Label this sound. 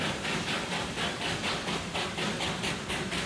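steam locomotive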